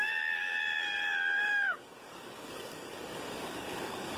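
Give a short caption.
Shallow stream rushing and splashing over rocks at a small waterfall.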